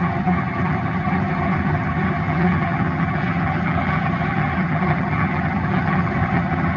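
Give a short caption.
The four Turnigy 2217 1050kv brushless outrunner motors of a homemade quadcopter, spinning 10x4.5 slow-fly propellers in flight. They make a loud, steady hum of several pitches that waver slightly, heard from the GoPro mounted on the craft.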